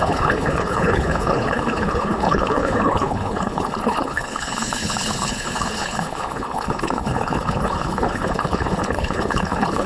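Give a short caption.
Scuba breathing heard underwater through a regulator.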